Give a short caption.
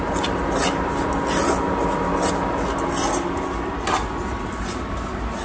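A steel spoon stirring and scraping dry-roasted grated coconut and spice powders around a nonstick pan, in irregular scratchy strokes over a steady low hum.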